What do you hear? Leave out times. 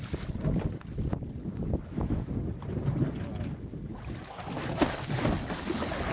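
Wind buffeting the microphone over the rush of the open sea, swelling and easing in gusts.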